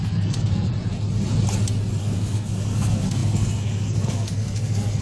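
A car driving in the rain, heard from inside the cabin: a steady low drone of engine and road with an even rush of wind and rain noise and a few light clicks.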